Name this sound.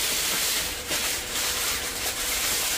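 packaging handling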